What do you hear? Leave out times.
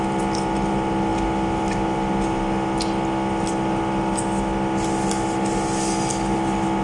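Mouth sounds of someone chewing crisp raw vegetables such as lettuce and cucumber.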